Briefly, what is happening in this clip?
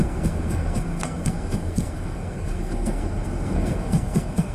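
Wooden stick jabbed again and again into a flattened round of bread dough, docking it with holes before baking.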